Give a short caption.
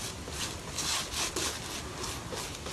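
YaQi badger shaving brush swirling shave-soap lather over a stubbled face: faint, quick, irregular brushing strokes.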